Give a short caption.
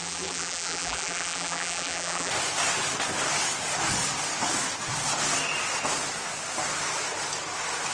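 A cloth wiping a chalkboard: continuous rubbing strokes as the chalk writing is erased.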